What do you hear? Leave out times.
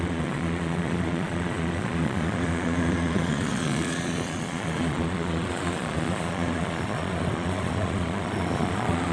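Busy road traffic of motorcycles and cars running through a concrete underpass: a steady mix of small engines and tyre noise.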